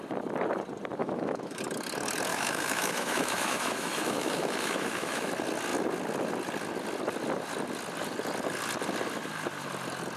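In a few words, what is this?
light aircraft engine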